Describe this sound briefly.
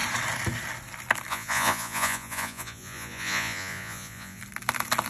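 Broken ceramic tile shards clattering and scraping against each other as a gloved hand scoops, stirs and drops handfuls of them back into a wooden tray.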